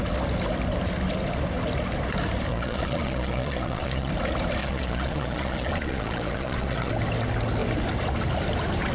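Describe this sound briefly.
Diesel engine of an 867 hp inland motor cargo ship running steadily as it passes, a low even hum over a steady wash of water.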